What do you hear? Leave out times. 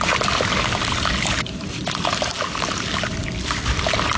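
Dry red dirt crumbled by hand, the grains and clumps falling and splashing into water in a clay pot, coming and going in uneven spells with crisp crackles.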